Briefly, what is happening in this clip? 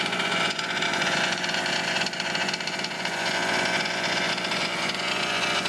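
Stroked Zenoah G320 two-stroke single-cylinder engine in a Losi 5T RC truck running steadily through its tuned pipe.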